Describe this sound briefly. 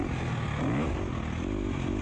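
Husqvarna FC250 four-stroke single-cylinder motocross engine being ridden hard, its pitch rising and falling again and again as the throttle is opened and shut through the track's sections.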